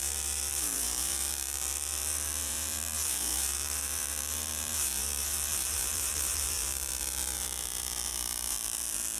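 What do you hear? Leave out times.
Electric toothbrush pressed against the throat buzzing while he hums through it, imitating a motorbike engine.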